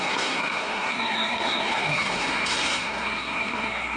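Electric ride-on toy tractor driving over dry, bumpy ground, its motor and gearbox giving a steady, slightly wavering whine over the crackle and rattle of hard plastic wheels. A few short knocks come as the towed trailer and wire cage jolt.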